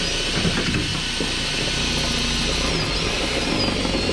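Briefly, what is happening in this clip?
Power drill boring rivet holes through a bonnet strut bracket and the sheet-metal bonnet.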